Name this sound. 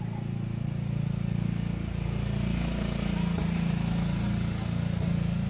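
motorcycle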